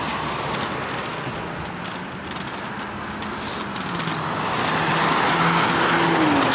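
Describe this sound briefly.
Road traffic heard from a moving bicycle.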